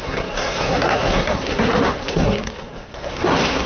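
Footsteps and rustling as a person walks over paper-strewn flooring carrying plastic bags, in a string of irregular scuffs and crinkles, with a sharp knock at the very end.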